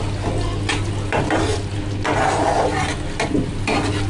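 Metal spatula stirring a thick tomato masala in a metal pan, clinking and scraping against the pan about once a second, with the masala sizzling as it fries.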